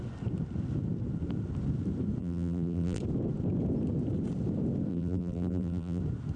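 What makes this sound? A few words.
wind noise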